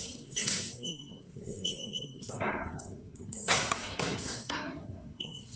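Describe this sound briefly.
Handling noises from a replacement phone screen assembly being lifted off a screen tester and turned over on a workbench: a run of rustles and light knocks, with a few brief faint high tones.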